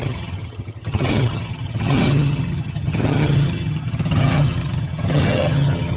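Honda CG125S single-cylinder four-stroke engine running and being revved with the throttle, its note rising and falling about once a second and quickening near the end.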